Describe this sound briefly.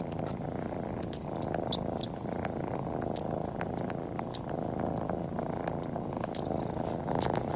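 Kitten purring steadily while suckling on its own toes as if nursing, with loud suckling clicks scattered through the purr.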